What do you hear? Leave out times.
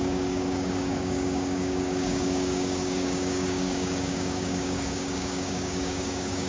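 Compressed-air spray gun hissing steadily as it sprays gloss black paint onto an alloy wheel, over a constant machine hum.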